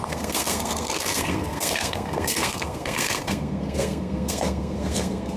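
Footsteps crunching on gravel, about one step every two-thirds of a second. A low steady hum comes in about halfway through.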